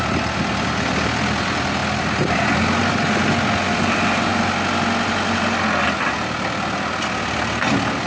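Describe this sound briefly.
Caterpillar 428E backhoe loader's diesel engine running steadily at low revs.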